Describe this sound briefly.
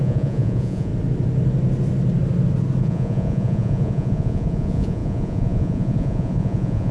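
2011 Ford Mustang California Special's V8 engine under way, heard from inside the cabin.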